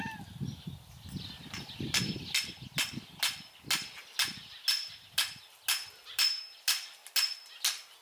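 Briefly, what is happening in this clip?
A cat feeding from a plastic food bag: the bag crinkles and rustles.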